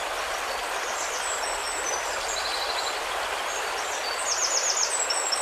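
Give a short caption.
River water flowing steadily: a continuous, even rush.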